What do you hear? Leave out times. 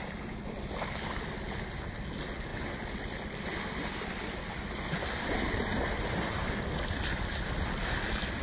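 Bow wave rushing and splashing along a sailboat's hull as it moves through the sea, with wind buffeting the microphone.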